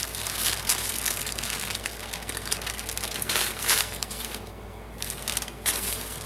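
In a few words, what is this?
tissue paper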